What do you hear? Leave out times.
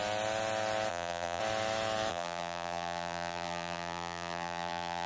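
Stihl MS070 two-stroke chainsaw running under load, ripping along a coconut log to saw it into planks. The engine pitch wavers up and down as the chain works through the cut.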